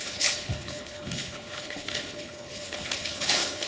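Paper rustling and crinkling as a folded note is opened by hand, a few soft crackles in an otherwise quiet room, with a faint steady hum underneath.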